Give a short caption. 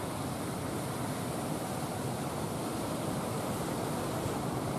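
Engines of several outrigger fishing boats running steadily, mixed with the rush of rough surf breaking.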